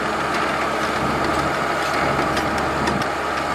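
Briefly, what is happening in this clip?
Diesel engine of a heavy earthmoving machine working gravel, running loudly and steadily, with its pitch shifting as the load changes.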